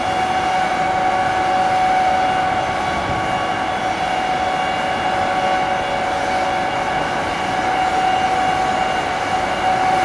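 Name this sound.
electric locomotive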